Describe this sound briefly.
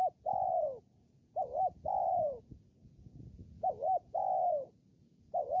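Spotted dove cooing.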